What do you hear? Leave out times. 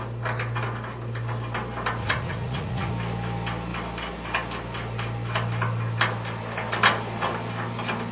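Metal clinks and sharp knocks as a bolt is fitted through a rusty steel rotisserie mounting bracket.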